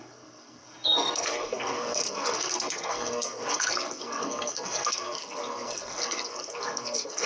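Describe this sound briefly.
Turbo 13 kg top-loading washing machine (Electrolux LT13B) agitating its load in rinse water at medium level: water sloshing and churning in the drum.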